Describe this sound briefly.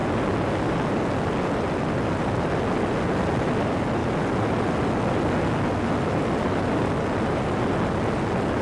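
Airborne weight-shift microlight trike in level flight: a steady rush of wind over the wing-mounted microphone mixed with the drone of its pusher-propeller engine, unchanging throughout.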